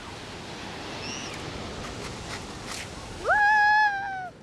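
Surf washing steadily on the beach. Near the end a loud, high-pitched call rises quickly and holds for about a second before it stops.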